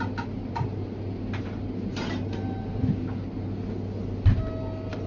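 Small noodle-stand kitchen behind a counter: a steady low hum with scattered clinks and knocks, two short beeps, and a dull thump about halfway through.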